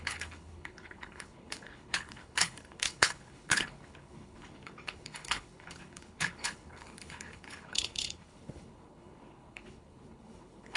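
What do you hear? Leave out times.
Hard plastic parts of a large vintage Transformers toy clicking and clacking as they are handled and transformed. The sharp clicks and knocks come irregularly, in clusters with quiet gaps between.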